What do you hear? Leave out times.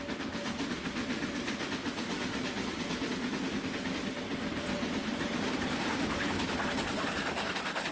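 Harz narrow-gauge railway carriage running along the line, heard from its open end platform: a steady rolling rumble of wheels on rails with a constant droning tone.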